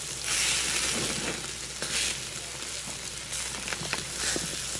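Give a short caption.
Food frying: a steady sizzling hiss with frequent small crackles and pops.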